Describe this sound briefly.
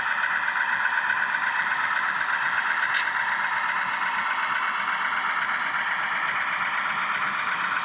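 HO scale model train rolling along the track, heard from a car in the train: a steady running noise of small wheels on rail with a few faint clicks.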